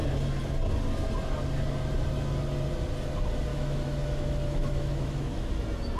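MCW Metrobus double-decker running along under way, heard from inside the lower deck: a steady low diesel drone with a higher whine over it. The engine note changes about five and a half seconds in.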